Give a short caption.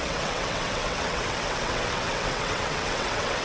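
Shallow rocky river rushing over stones and boulders.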